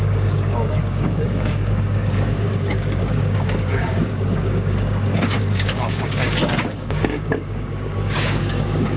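Evinrude outboard motor idling out of gear with a steady low hum, with scattered knocks and clatter on the boat deck, several of them in the second half.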